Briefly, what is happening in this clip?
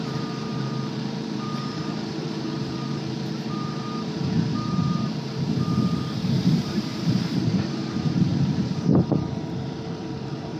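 Tractor loader backhoe's diesel engine running steadily while the backhoe arm is worked.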